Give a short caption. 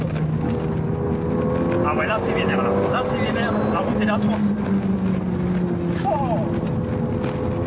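Renault Mégane 3 RS Trophy's 2.0-litre turbo four-cylinder engine heard from inside the cabin under hard driving. Its note climbs under acceleration and falls back several times, with voices talking and laughing over it.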